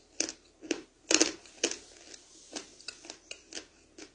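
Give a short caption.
Edible clay being bitten and chewed close to the microphone.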